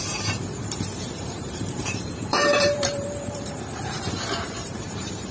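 Stainless-steel kitchenware clinks once about two and a half seconds in, leaving a short ringing note; otherwise only the faint sound of a hand mixing spice powder into food in a steel pot.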